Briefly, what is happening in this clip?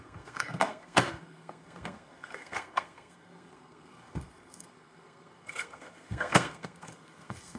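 Hoover Legacy/Duros canister vacuum cleaner running steadily.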